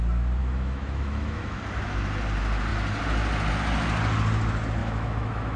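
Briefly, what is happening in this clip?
Motor vehicle engines running amid road traffic noise, swelling several times as vehicles pass or speed up.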